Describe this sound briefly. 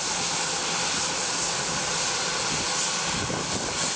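Bombardier Global Express business jet's Rolls-Royce BR710 turbofans running at ground idle: a steady whine with several held tones over an even rushing noise.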